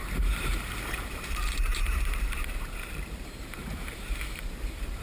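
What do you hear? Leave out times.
Wind buffeting the microphone and choppy sea water slapping and splashing against a kayak's hull, with a few louder slaps.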